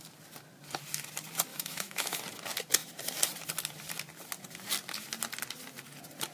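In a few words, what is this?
cellophane bag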